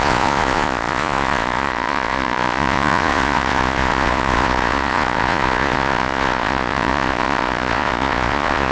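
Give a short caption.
City street traffic.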